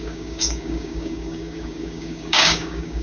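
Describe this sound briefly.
Handling noise: about eight short clicks and rustles spread irregularly over a faint steady hum.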